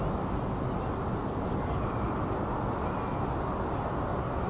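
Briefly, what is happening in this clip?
Steady outdoor rumble of wind on the microphone.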